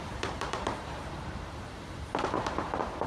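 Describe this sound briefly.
Distant aerial fireworks popping and crackling in quick clusters of sharp reports.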